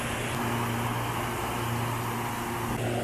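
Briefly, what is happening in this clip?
Electric commuter train (CPTM Line 8-Diamante EMU) pulling out of the station.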